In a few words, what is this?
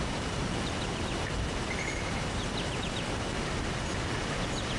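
songbird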